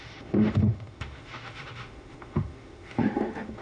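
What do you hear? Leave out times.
Objects being set down and slid into place on a nightstand top: a string of short knocks and clatters.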